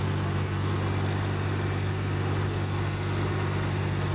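Tractor diesel engine running steadily at an unchanging pitch while hauling a loaded trolley stuck in deep mud.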